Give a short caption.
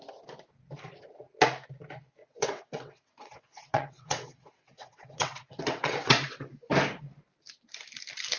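Hobby box of trading-card packs being opened by hand: a string of cardboard scrapes, rustles and crinkles of pack wrappers.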